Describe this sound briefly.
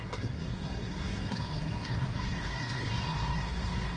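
Steady roadside traffic rumble from passing vehicles.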